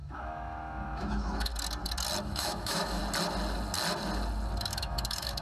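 Demolition derby car's engine running through short open upright exhaust stacks. It gets louder about half a second in, then runs with an uneven, choppy note.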